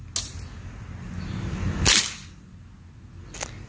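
A WE-Tech Desert Eagle gas blowback airsoft pistol, running on propane, fires a single shot about two seconds in: one short, sharp crack of the shot and the metal slide blowing back. There are a couple of faint clicks before and after the shot.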